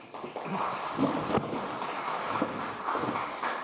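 Audience applauding in a hall, the clapping swelling in about half a second in and carrying on steadily.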